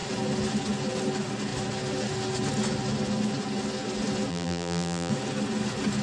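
New York strip steak searing in butter with garlic in a frying pan: a steady sizzle with small pops and crackles, over a constant low mechanical hum.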